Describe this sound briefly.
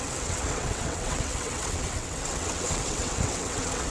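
Sea waves washing and splashing against a rocky shore, a steady surge with no single large break, and wind rumbling on the microphone.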